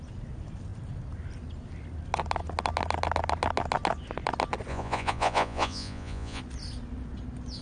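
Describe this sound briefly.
Black vultures feeding right at the microphone, with small clicks and rustles as they pick at the food.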